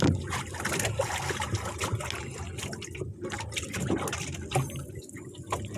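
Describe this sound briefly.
A freshly caught red grouper and a wet handline being handled up close: water trickling and dripping, with many small clicks and knocks.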